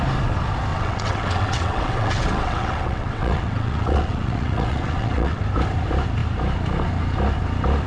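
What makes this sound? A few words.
vehicle engine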